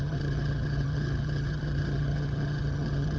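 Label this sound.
motorcycle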